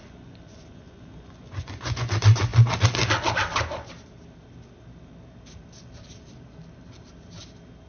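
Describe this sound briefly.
A chef's knife sawing through a raw American shad fillet and onto a plastic cutting board, cutting thin chip-sized slices.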